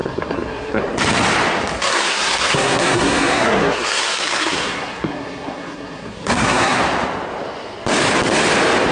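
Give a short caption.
Aerial fireworks bursting overhead.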